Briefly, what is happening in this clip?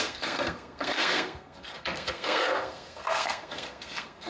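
A sheet of metal being slid and pushed across the steel bed of a sheet-metal shear: a series of about six rasping scrapes.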